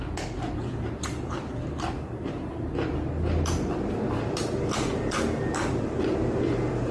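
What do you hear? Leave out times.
A person chewing raw vegetables and spicy long-bean salad close to the microphone.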